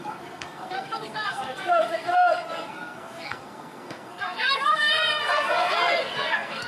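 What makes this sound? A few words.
shouting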